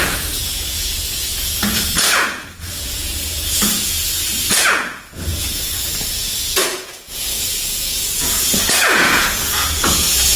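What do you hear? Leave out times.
A power ratchet spinning out the 42RLE transmission's 10 mm pan bolts one after another, in a series of short runs with brief pauses between them.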